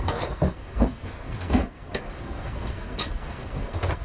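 Bowls, cups and utensils knocking and clinking as they are handled on a sailboat's galley counter, about half a dozen separate knocks. Under them runs the steady low rumble of the yacht's hull working through choppy water.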